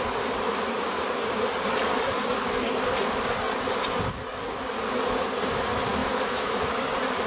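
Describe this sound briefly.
A mass of honeybees buzzing in a steady drone as a box of bees is shaken and knocked out into a wooden hive.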